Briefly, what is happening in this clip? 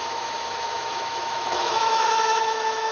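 Bridgeport milling machine running with a Procunier tapping head, tapping 3/8-inch holes in 5/8-inch aluminum plate: a steady whine throughout.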